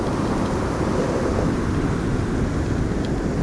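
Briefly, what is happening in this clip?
Steady rushing wash of ocean surf.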